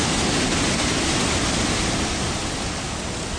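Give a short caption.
Wind blowing, rushing steadily.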